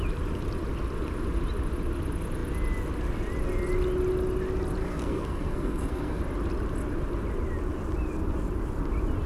Dijk, Kunstgemaal Bronkhorst, Netherlands - night parabol
Nighttime recording. Telinga Parabolic microphone.
Recording made for the project "Over de grens - de overkant" by BMB con. featuring Wineke van Muiswinkel.